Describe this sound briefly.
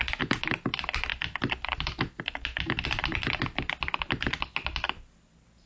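Fast typing on a mechanical keyboard fitted with lubed Akko Cream Yellow linear switches, in an Akko Top75 acrylic-case keyboard with a brass plate, PCB foam and PBT keycaps.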